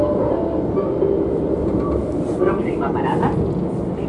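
Renfe series 450 double-deck electric commuter train running, heard from inside the carriage: a steady rumble of the wheels on the track.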